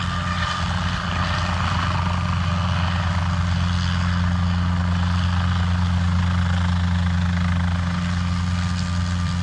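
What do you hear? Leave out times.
Guimbal Cabri G2 light helicopter in flight, its rotor beating steadily over the drone of its Lycoming O-360 piston engine.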